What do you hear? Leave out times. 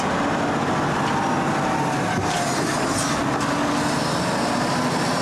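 Volvo L150H wheel loader's diesel engine working as the loader moves sand, its pitch rising and falling with the throttle.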